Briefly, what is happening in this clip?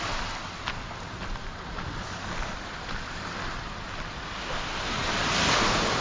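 Sea waves washing onto a beach, with wind buffeting the microphone.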